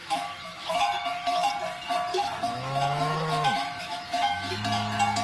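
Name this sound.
cowbell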